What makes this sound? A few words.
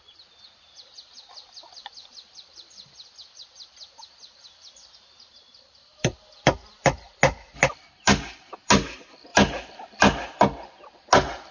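chopping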